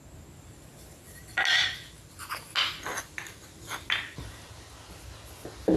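Scrap hardwood blocks clacking and knocking as they are handled, a few separate light knocks with the sharpest about one and a half seconds in. Near the end, a few duller thumps as wood strips are set down on wax paper.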